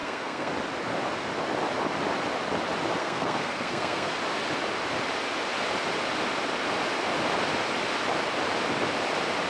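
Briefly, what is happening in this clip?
Steady outdoor rushing noise that swells and eases.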